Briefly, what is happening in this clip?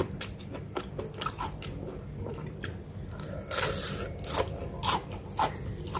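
A person biting into and chewing crispy breadcrumb-coated fried chicken nuggets: irregular crunching and chewing.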